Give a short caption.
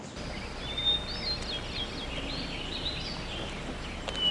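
Small birds chirping in short high calls.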